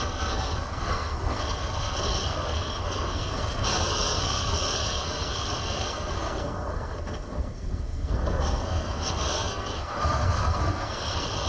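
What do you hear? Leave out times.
Wind buffeting the microphone in a steady low rumble, with choppy water splashing against a concrete embankment.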